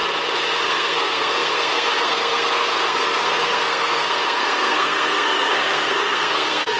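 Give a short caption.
NutriBullet blender motor running steadily at full speed, blending chunks of green plantain with oats and coconut milk into a smooth liquid.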